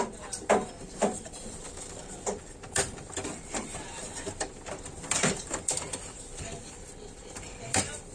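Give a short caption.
Scattered small clicks, taps and rattles of hands handling DDR2 RAM sticks and plastic parts inside an open Dell OptiPlex 760 tower case.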